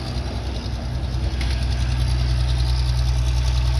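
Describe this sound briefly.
Diesel locomotive engine running with a deep, steady rumble that swells and eases as the locomotive creeps forward.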